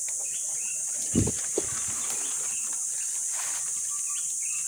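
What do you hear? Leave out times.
Steady high-pitched drone of insects in tropical forest.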